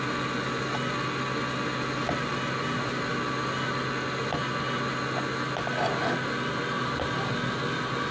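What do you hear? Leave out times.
A kitchen knife chopping down onto a cutting board as mango flesh is diced.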